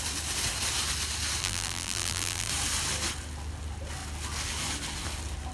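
Soft rustling hiss of cloth and plastic wrapping as a reborn doll is handled. It is strongest for about the first three seconds, then weaker, over a steady low hum.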